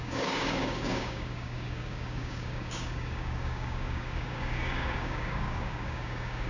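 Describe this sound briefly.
Auto repair shop background: a steady low hum.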